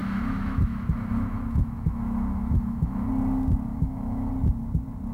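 Heartbeat: pairs of low thumps about once a second over a steady low drone.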